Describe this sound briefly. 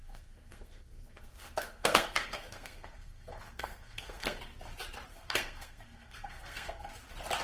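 A mask package being opened and its contents handled: a run of rustles, clicks and light knocks.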